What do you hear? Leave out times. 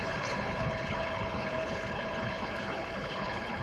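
Tractor diesel engine running steadily as it pulls a cultivator and levelling plank through a flooded paddy field.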